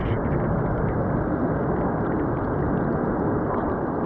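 Creek water heard with the microphone submerged: a steady, muffled rushing with the high end cut away.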